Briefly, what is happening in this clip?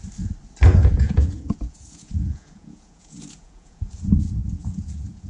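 Hands unwrapping a piece of dried meat from its gauze cloth wrapping, with dull bumps and knocks as it is handled on a wooden worktop.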